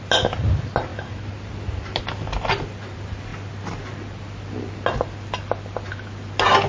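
A serving utensil clinking and scraping against a cooking pot as mutton pieces are picked out of the rice: a handful of scattered light clinks, the sharpest just after the start, and a brief scrape about six and a half seconds in.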